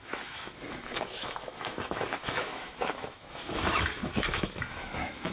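Gear being handled on the seat of a side-by-side utility vehicle: a run of irregular clicks, knocks and rattles, loudest around three and a half seconds in.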